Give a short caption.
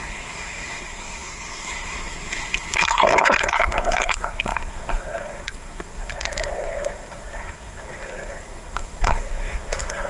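Sea water sloshing and gurgling around a GoPro held under the surface in shallow water, with several loud splashes as the camera breaks the surface and goes back under.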